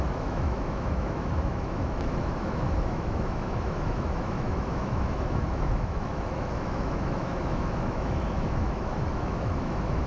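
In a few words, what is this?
traffic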